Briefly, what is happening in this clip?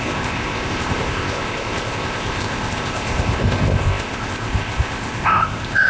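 Potato chunks shallow-frying in oil in a nonstick pan, a steady crackling sizzle.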